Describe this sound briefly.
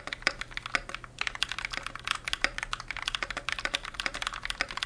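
Typing on a KBDfans KBD67 MK II custom mechanical keyboard with lubed Durock POM linear switches, an FR4 plate and GMK keycaps. A few isolated clicks come first.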